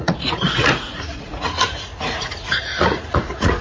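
Cardboard packaging being handled and opened: faint scraping and rubbing with a few soft taps.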